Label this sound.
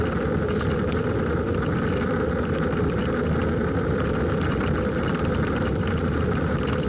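bicycle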